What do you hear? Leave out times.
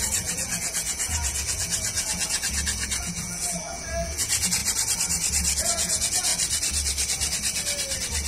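A wooden hand-drill spindle is spun back and forth between the palms, grinding into a wooden hearth board with a rapid, dry, scratchy rubbing.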